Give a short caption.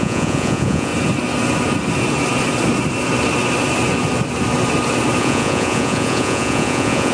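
Punni Grain Cruiser combine harvester running steadily under load while unloading grain through its auger, its engine and threshing machinery making a continuous loud din with steady whining tones.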